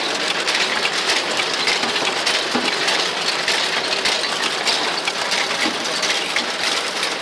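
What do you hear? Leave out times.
Automatic bottle-labeling machine running steadily, its conveyor carrying glass jars, with many small clicks and clinks of glass throughout.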